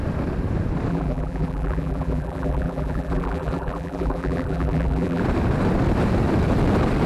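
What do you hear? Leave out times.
Heavy wind buffeting on a camera microphone on a moving motorcycle.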